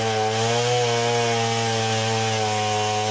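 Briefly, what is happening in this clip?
Two-stroke chainsaw cutting into a tree under load.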